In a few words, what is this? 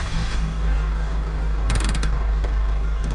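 car engine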